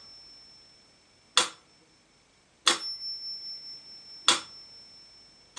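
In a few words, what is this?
metronome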